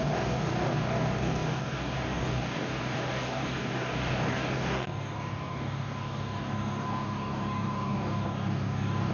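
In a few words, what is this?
car engine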